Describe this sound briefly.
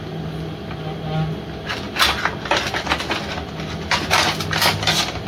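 Metal reciprocating saw blades clinking and clattering as they are handled and sorted through.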